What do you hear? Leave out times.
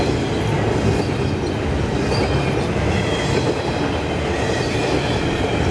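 Freight train of double-stacked container well cars and auto racks rolling past close by: a steady rumble of steel wheels on rail, with repeated clicks as the wheels cross rail joints and high, wavering wheel squeal.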